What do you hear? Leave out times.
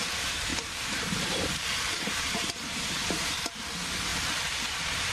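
Fish frying in hot oil in a pan, sizzling loudly and steadily.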